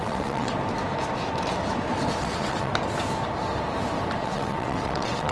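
A sheet of paper being folded and creased by hand, with faint rustles and a small tap about two and a half seconds in, over a steady background hum.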